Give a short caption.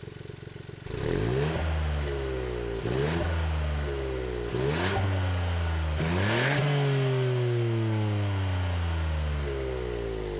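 Ford Fiesta ST Mk8's 1.5-litre turbocharged three-cylinder engine starting up and settling to idle.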